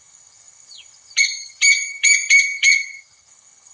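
Five short bird-like chirps in quick succession, each dropping sharply at the start and then holding a high note. They begin about one and a half seconds in and end around three seconds.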